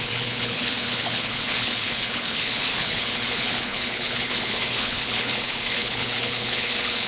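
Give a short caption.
Electric garage door opener running as it lowers an overhead sectional garage door.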